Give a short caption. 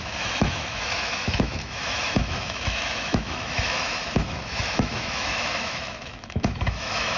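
Aerial fireworks going off.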